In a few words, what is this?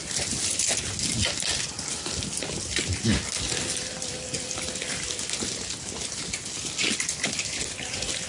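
goat grazing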